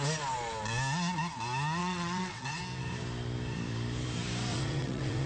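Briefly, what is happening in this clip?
Mini dirt bike engines revving up and down as riders accelerate and shift.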